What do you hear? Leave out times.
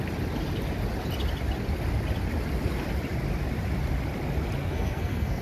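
Whirlpool jets churning and bubbling the water of an outdoor hot tub, mixed with wind buffeting the microphone.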